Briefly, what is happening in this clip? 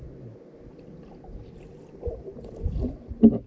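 Muffled underwater sound picked up by a submerged camera: low rumbling water movement with irregular thumps.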